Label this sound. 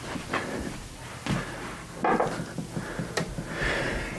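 handling noise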